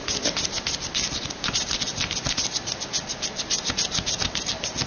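Close-up hand sounds: rapid, irregular fine crackling and rubbing as fingers sweep and fan a dark, feathery object right by the microphone.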